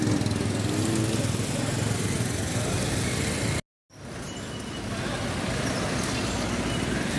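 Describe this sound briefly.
Street traffic: motorcycle and car engines passing.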